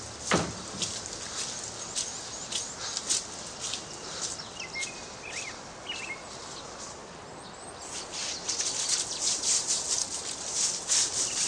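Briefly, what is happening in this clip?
Outdoor ambience: short, scattered bird chirps over a light hiss.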